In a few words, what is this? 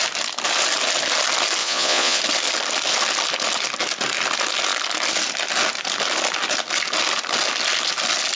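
plastic packaging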